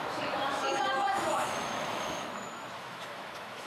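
Van Hool coach bus pulling up and stopping, with a loud burst of pneumatic air hiss about a second in, settling to a quieter idle.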